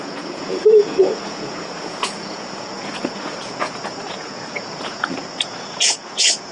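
Steady high-pitched insect chorus, with scattered clicks. Two brief low sounds come about a second in, and two short loud noises near the end.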